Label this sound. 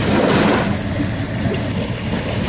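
sea waves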